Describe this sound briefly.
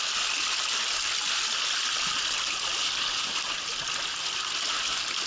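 Water rushing down an open water-slide flume in a steady hiss.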